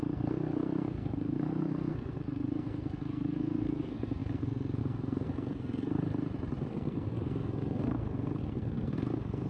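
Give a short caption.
Mini bike's small single-cylinder engine running under load on a rough trail, its pitch rising and falling with the throttle.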